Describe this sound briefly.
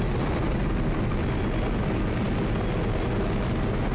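D80 combine harvester running steadily under load while harvesting soybeans: a loud, even drone of engine and threshing machinery, heard from inside the cab.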